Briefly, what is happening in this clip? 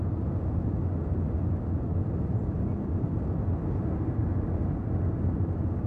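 Steady low rumble of road and engine noise heard from inside a moving car.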